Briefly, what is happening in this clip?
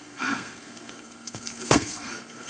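Handling noises from a shrink-wrapped Blu-ray and graphic novel package: a few sharp knocks as it is laid on a table.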